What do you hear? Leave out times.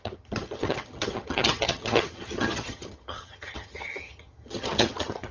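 Close-miked handling and tapping of gift items: bursts of clicking and rustling, with short pauses between.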